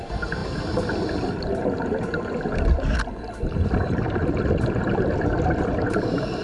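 Underwater bubbling and gurgling from scuba divers' exhaled air, with a faint hiss twice, about half a second in and near the end.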